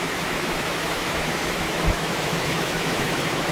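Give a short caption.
Steady rushing water of McWay Creek where it spills over McWay Falls.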